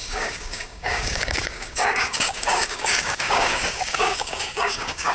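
German shepherd panting in quick, irregular breaths as it noses through snow, searching.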